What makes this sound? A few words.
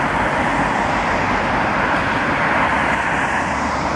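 train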